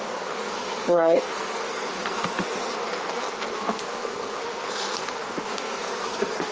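Honeybees buzzing steadily around an open hive, with a few faint clicks.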